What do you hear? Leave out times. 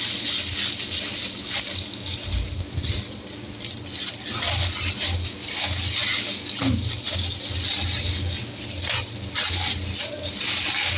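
Thin plastic food-prep gloves crinkling and rustling faintly as hands press and work soft dough over flatbreads, with a few sharper taps.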